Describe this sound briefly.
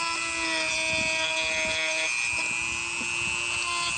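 TACKLIFE RTD35ACL rotary tool running with a polishing stone bit held against the edges of thin plywood, smoothing off jagged corners. A steady motor whine that wavers a little in pitch now and then, over the hiss of the stone rubbing the wood.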